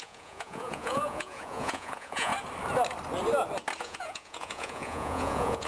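Roller hockey in play: inline skate wheels rolling and scraping on the rink surface, with a few sharp knocks of sticks and puck and players' voices calling out.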